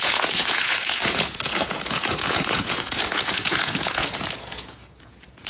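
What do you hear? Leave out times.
Baseball card pack wrappers being torn open and crinkled in the hands.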